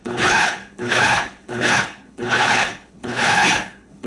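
KitchenAid food processor pulsed five times in quick succession, each short burst of motor whine mixed with the thick oat-and-flour dough churning against the bowl, about 0.7 s apart. It is being pulsed to bring the mixture together into a ball.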